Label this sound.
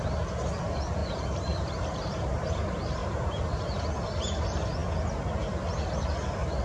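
ambient noise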